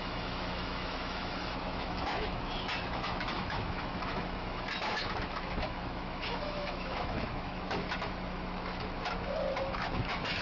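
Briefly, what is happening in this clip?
Oil drilling rig machinery running steadily while a drill-pipe connection is made, with scattered metal clanks and knocks from the pipe handling.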